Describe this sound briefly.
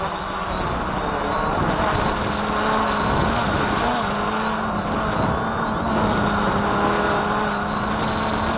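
Quadcopter drone's electric motors and propellers humming steadily in flight, heard close up from the onboard camera, over an uneven low rumble.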